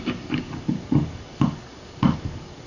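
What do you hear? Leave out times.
Angular contact bearing being set into the bore of an aluminium bearing block and pressed down by hand: a string of small, sharp metal clicks and taps at uneven spacing.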